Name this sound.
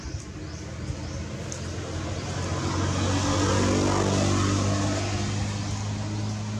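vehicle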